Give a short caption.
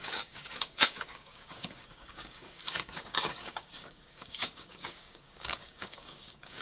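Paper greeting-card envelope being torn open and the card pulled out.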